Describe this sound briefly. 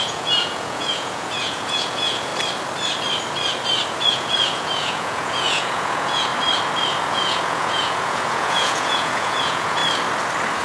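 Small birds chirping in quick runs of short high notes, over a steady outdoor background hiss.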